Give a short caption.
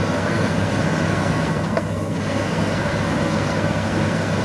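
Claas Lexion 740 combine harvester running steadily under load while cutting and threshing wheat, a continuous engine and machinery drone.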